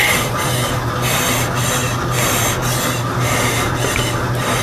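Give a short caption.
A cyclist pedalling hard on a cycling ergometer in a maximal exercise test, panting.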